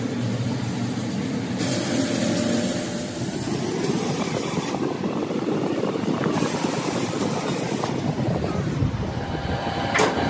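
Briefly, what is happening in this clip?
Metal repair work on a steel truck wheel mounted on a lathe.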